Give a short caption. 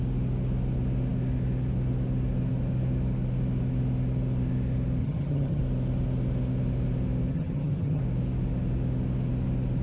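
Single-engine high-wing light aircraft's engine and propeller running at takeoff power, heard from inside the cabin, through the takeoff roll on grass and the climb-out: a loud, steady drone with a strong low hum.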